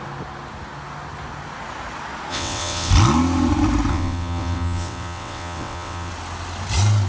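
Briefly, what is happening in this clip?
Ferrari 488 GTB's twin-turbo V8 idling.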